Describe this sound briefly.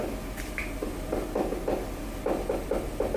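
Pen stylus tapping and clicking lightly against a tablet screen while handwriting, in two clusters of quick taps.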